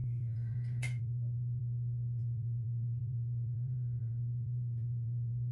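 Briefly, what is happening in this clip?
A steady low hum with no change in level, with a few faint clicks and light handling noises on top.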